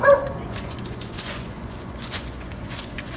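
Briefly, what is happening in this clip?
Dog giving short, high-pitched barks.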